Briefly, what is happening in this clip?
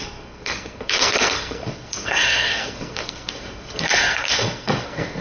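A woman coughing and clearing her throat in about four separate bursts after choking on spicy food that she inhaled while eating.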